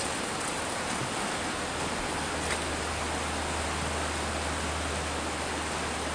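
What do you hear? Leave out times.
Steady rushing of a shallow river, an even hiss that starts abruptly after a moment of silence and holds unchanged, with a low rumble underneath.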